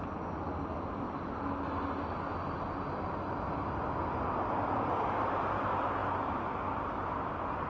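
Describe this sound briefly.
Steady street traffic noise at a tram stop.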